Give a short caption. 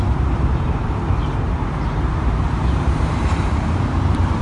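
Outdoor street noise picked up by a handheld phone.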